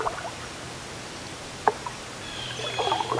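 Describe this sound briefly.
Canoe paddle strokes on calm water.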